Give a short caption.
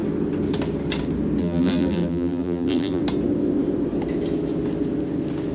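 Paiste gongs played softly, a steady humming wash of many low overlapping tones.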